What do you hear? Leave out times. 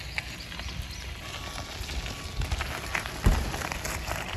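Wind buffeting the microphone, an uneven low rumble.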